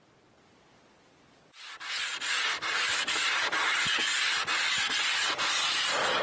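Sandpaper on a flat wooden sanding block rubbed back and forth by hand over a sealed Bolivian rosewood tabletop with flush brass and ebony inlay strips, in quick, even strokes about two a second. It begins about one and a half seconds in and stops shortly before the end; this is the final flattening of the inlaid top.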